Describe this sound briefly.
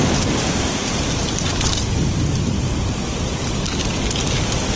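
Surf washing up the beach in a steady loud rush, with wind rumbling on the microphone.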